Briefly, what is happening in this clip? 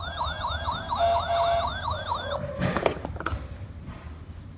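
Recorded fire-engine siren from the small speaker in a Melissa & Doug wooden Vehicles Sound Blocks tray, set off by matching the two fire-engine cube halves.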